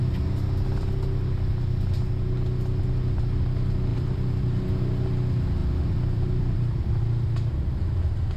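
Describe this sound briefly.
Polaris RZR side-by-side engine running steadily as it drives along a dirt trail.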